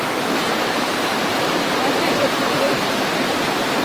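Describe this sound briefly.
Steady rushing noise of water, even and unbroken throughout.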